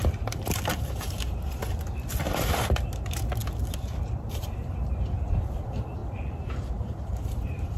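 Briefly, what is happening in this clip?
Handling noises of thin plastic cups and potting soil as tomato seedlings are repotted: irregular crinkles, taps and scrapes, a few of them louder, over a low steady rumble.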